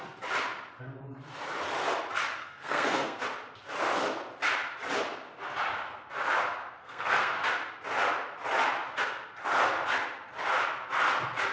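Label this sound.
trowel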